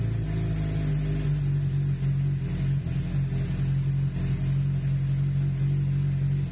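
Suzuki GSX-R750 sport bike's inline-four engine running at a steady idle, holding one even pitch with no revving.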